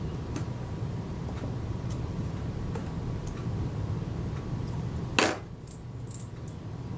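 Small metal ticks and taps of tweezers and a screwdriver on a Kodak Retina IIIc camera's top-plate mechanism while a thin shim washer is fitted under a screw, with one sharper click a little past halfway and a couple of light clicks near the end.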